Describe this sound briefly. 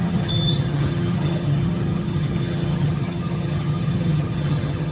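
Elevator car travelling upward on its winding drum machine.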